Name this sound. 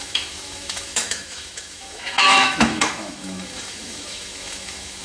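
sizzling wok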